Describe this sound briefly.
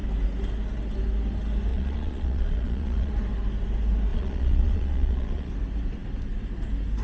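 Steady low rumble of a moving airport walkway.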